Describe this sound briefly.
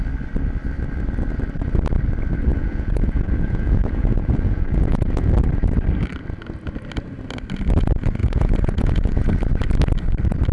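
Minibike racing onboard: heavy wind buffeting on the bike-mounted microphone over the steady drone of the small racing engine at speed.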